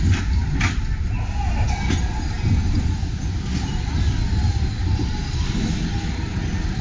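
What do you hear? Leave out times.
Spinning wild-mouse roller coaster car running along its steel track: a steady rumble of wheels and wind on a ride-mounted camera's microphone.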